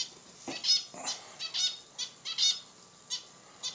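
Pet bird in its cage chirping: about ten short, sharp, high calls in quick, irregular succession.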